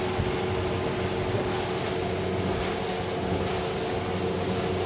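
Outboard engine of a Blackjack 256 bay boat running steadily at cruise, about 3,400 rpm at around 31 mph. Its steady drone sits under the rush of water along the hull and wind.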